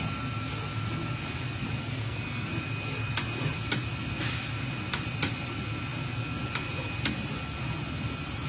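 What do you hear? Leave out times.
CNC flatbed cutting machine plotting with its marker-pen head.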